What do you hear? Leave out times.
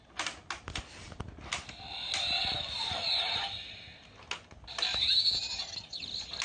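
Hard plastic parts of a toy aircraft playset clicking and clattering as they are moved and snapped by hand, a quick irregular run of clicks.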